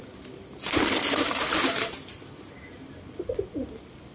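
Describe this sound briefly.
Pigeons cooing.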